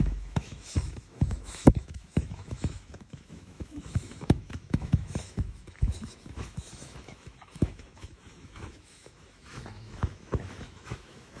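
Cane Corso puppy wriggling and nuzzling close against the microphone: irregular clicks, knocks and low thumps with rubbing of fur between them.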